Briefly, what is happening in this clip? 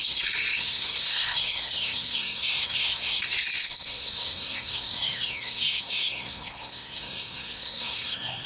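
Bushveld ambience of insects and small birds.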